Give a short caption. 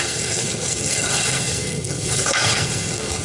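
Plastic-gloved hands tossing and squeezing shredded young coconut with granulated sugar in a metal bowl: a steady soft crinkling and rustling of the gloves and moist strands, with a few sharper crackles.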